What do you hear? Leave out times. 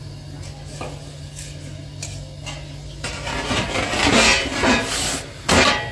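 Kitchen dishes and utensils being handled.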